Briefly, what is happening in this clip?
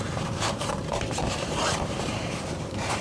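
Sheets of stiff, rough handmade egg-carton paper handled in the hands, rustling and scraping against each other and the fingers in short scratchy strokes with small taps.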